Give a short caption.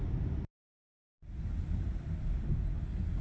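Steady low rumble and hiss of a vehicle cabin in heavy rain.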